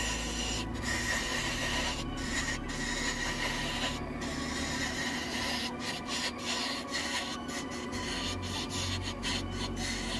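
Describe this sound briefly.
Wood lathe running with a steady motor hum while a hand-held turning chisel scrapes and cuts the spinning wood, the cutting noise broken by many short pauses as the tool is lifted and set back.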